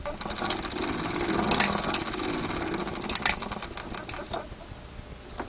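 Circular sock machine being hand-cranked during a cast-on: a rapid run of fine mechanical clicks over a low whir for about three seconds, then a few scattered clicks.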